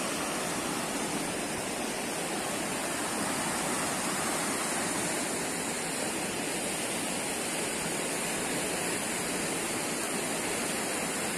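River water rushing over a low rocky ledge and through white-water rapids: a steady, even rush of water.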